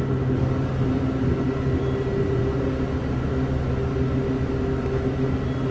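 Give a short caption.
Inside a modernized Dover traction elevator car riding down.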